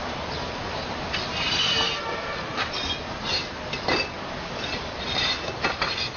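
Clay bricks being set down and slid into place on a concrete bench: a series of short scrapes and knocks, including a brief squeaky scrape about one and a half seconds in, over a steady background hiss.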